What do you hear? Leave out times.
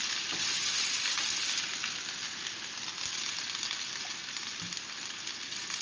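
Sliced onions sizzling in hot oil in an iron kadai: a steady frying hiss that slowly fades a little as the onions cool the oil.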